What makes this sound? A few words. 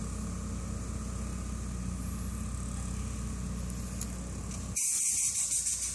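air suspension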